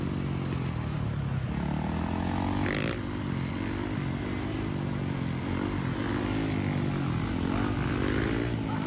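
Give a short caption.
Dirt bike engines running and revving as riders hold wheelies, their pitch rising and falling again and again with the throttle.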